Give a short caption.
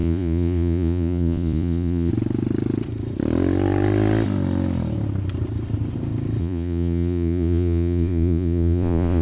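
Pit bike engine revving hard while being ridden, its pitch climbing and dropping back at each gear change several times.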